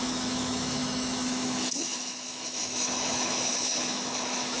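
TIG welding arc hissing steadily over a steady electrical hum, with a short break about two seconds in before the arc runs again. The arc is going back over a finished weld on an AN -6 fitting on a fuel rail, re-melting it to smooth it out.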